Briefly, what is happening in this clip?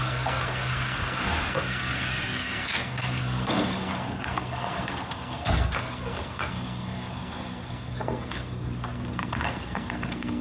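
A long-handled concrete finishing float scraping over a freshly poured slab.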